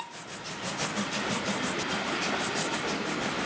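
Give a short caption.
Railway sounds.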